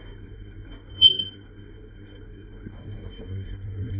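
Low steady hum under the pause, broken about a second in by one short high-pitched squeak. Near the end, faint rustling and light knocks as the paper is shifted and the hand with the marker moves back onto the page.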